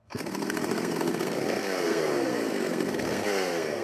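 Gas chainsaw running, starting abruptly just after the beginning and holding a steady pitch, then revving up and falling off twice, the second rev dying away at the end.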